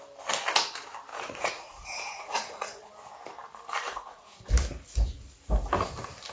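Rustling and crinkling of toy packaging, plastic wrap, tissue paper and a cardboard box, as a doll is unwrapped and lifted out, with handling clicks throughout. Several dull thumps and knocks come about four and a half and five and a half seconds in, and one more near the end.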